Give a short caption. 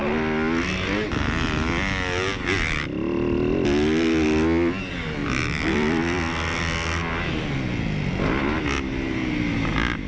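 Motocross dirt bike engine at full riding pace, revving up and falling off over and over as the rider throttles, shifts and lets off through jumps and turns, with the rush of wind over the helmet microphone.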